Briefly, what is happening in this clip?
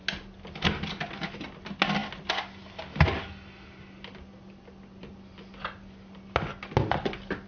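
Food processor pulsed in short bursts, its blade chopping fresh cranberries and raisins with a clattering rattle; the bursts come in clusters.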